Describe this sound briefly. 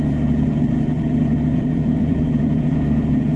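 Fendt 818 Vario tractor's six-cylinder diesel engine running steadily under load while ploughing, a constant low drone heard from inside the cab.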